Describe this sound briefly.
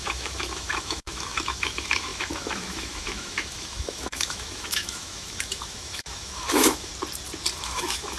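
Close-miked eating: wide, chili-oil-coated flat noodles bitten and chewed.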